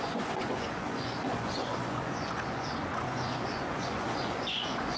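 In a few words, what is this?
birds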